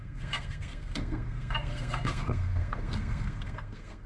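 Scattered light clicks and rubbing of hands and small metal parts as manifold flange washers and nuts are fitted by hand on an MGB engine that is not running, with a short knock about two and a half seconds in.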